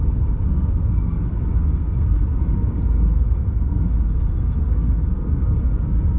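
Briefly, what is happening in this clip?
Locomotive hauling a freight train at speed, heard from the driver's cab: a steady low rumble of wheels on rail and running gear.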